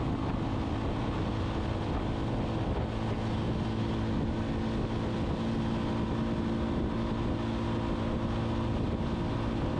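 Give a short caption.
Motorcycle engine running at a steady cruising speed, its note holding almost level, with wind rushing over the microphone.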